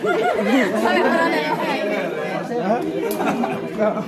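Several people's voices talking over one another in a steady chatter, with no single clear voice.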